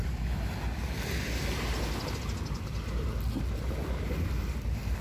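Wind rumbling on the microphone over a steady wash of small waves on the shore.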